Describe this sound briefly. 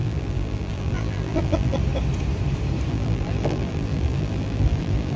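Steady low outdoor rumble.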